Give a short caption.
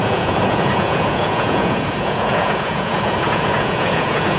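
BNSF freight train rolling past, steel wheels clacking over the rail joints with a steady metallic ringing over the rumble of the cars.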